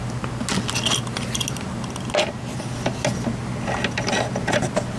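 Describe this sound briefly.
Irregular small metallic clicks and clinks of screws and a hand tool being handled while the mounting screws are fitted into a multimeter's circuit board and plastic case.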